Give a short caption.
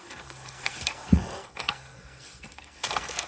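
Light plastic clicks and handling noises from a toy microscope as a slide is fitted to its stage.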